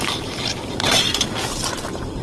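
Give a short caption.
Scattered clinks and knocks of dishes and cooking utensils over a steady rushing hiss.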